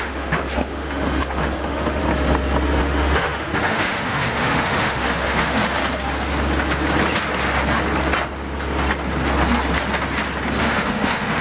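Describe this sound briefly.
Volvo compact excavator's diesel engine running under load as its bucket and thumb crush and fold the sheet-metal panels and wood framing of a shed, with continual crumpling, scraping and cracking of metal and wood over a steady low engine hum.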